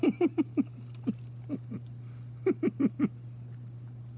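A man's voice making short, falling hums with his mouth full while chewing pasta: a quick run of four, two single ones, then another run of four.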